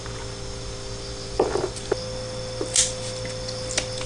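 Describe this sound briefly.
Scissors snipping edible snails.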